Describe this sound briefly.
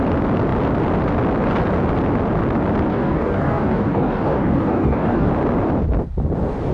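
Wind rushing over a camera microphone during a descent under a tandem parachute canopy.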